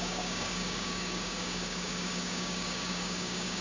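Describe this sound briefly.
Steady low hum from a standing South Shore Line electric passenger train's auxiliary equipment.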